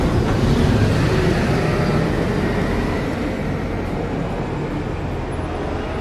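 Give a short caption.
City street traffic.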